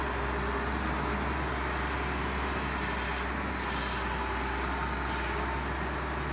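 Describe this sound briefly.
2000 Case 721C wheel loader's diesel engine running steadily as the loader arms are worked.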